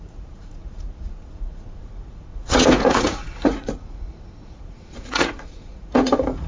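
Pliers crunching and tearing apart an old aluminium electrolytic capacitor can and its innards. A loud crackle comes about two and a half seconds in, then a few shorter cracks and scrapes.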